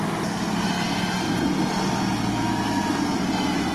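UAZ 4x4 engine running steadily under load as the vehicle crawls through reeds and mud. The engine note picks up about one and a half seconds in.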